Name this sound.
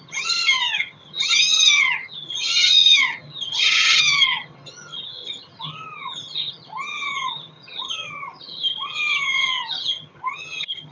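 kitten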